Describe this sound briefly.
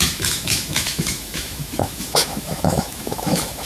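A Boston terrier scrabbling about on a hardwood floor.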